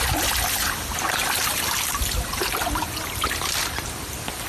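Water splashing and trickling as a wet cast net is hauled up out of shallow water, with irregular splashes throughout and a sharp click near the end.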